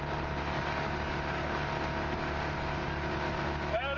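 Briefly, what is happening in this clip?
Outboard motor of a launch running at a steady cruising pace alongside racing rowing eights, a constant low drone mixed with water and wind noise.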